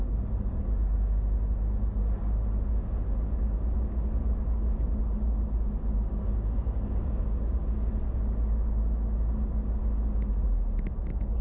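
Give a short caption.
A car driving along a paved road: a steady low rumble of engine and tyres, with an engine hum that shifts slightly in pitch now and then.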